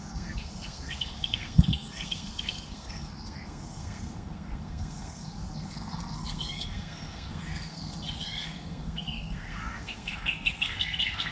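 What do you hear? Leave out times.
Small birds chirping and singing over a faint low outdoor rumble.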